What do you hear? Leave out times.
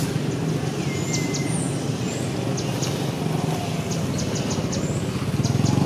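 Outdoor ambience.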